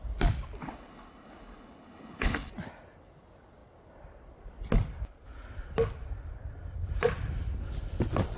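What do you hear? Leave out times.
Heavy hammer blows breaking up a lump of concrete to free an embedded metal rod.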